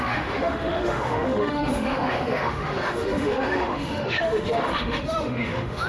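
Indistinct chatter of several overlapping voices, adults and children, with no single clear speaker.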